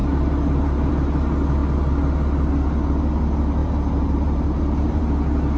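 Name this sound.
truck engine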